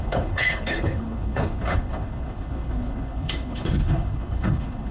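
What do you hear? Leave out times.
Kitchen clatter: dishes, pans and utensils clinking and knocking in a string of separate strikes.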